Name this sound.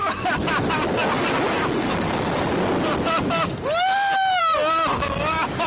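screaming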